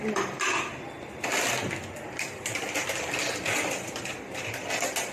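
Scattered clicks and knocks of kitchen utensils and containers being handled at the counter, the sharpest about half a second in.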